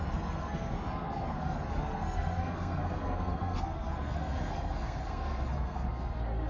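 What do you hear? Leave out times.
Car driving at speed on an open road: a steady low engine hum under tyre and wind noise.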